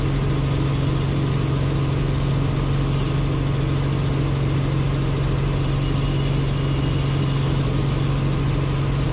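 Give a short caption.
Helicopter running steadily in flight: a loud, unchanging low hum with fainter higher tones over it.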